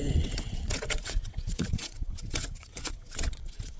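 Irregular knocks and taps on a wooden boat floor: a freshly landed hampala barb flapping against the planks.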